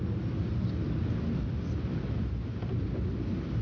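Steady wind rumble and hiss on an outdoor video-camera microphone, with no distinct event.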